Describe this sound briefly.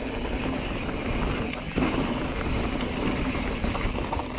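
Santa Cruz Tallboy mountain bike rolling at speed over rocky trail: a steady rumble of tyres on rock and dirt, with the bike rattling and a few sharp knocks.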